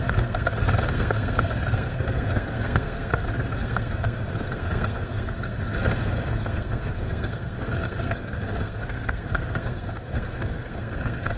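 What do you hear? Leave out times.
A steady engine drone, even in level throughout.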